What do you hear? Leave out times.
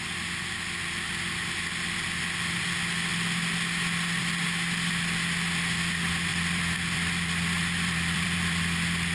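Cessna 172RG Cutlass's four-cylinder Lycoming engine and propeller droning steadily in flight, with heavy wind rush over the tail-mounted camera's microphone.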